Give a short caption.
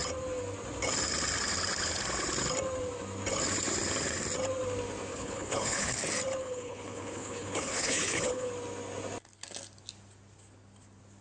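A power drill's twist bit boring into a copper plate in about five repeated bursts, each carrying a faint pitched tone.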